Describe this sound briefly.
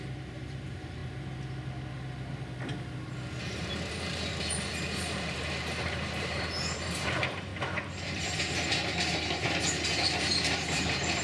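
Hitachi hydraulic excavator at work on railway track laying.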